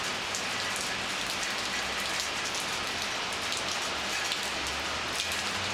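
Heavy rain lashing down: a steady, loud hiss of downpour, with scattered sharp ticks of drops striking close by.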